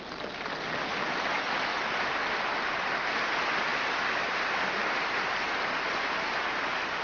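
Large theatre audience applauding, swelling about half a second in, holding steady, and fading near the end.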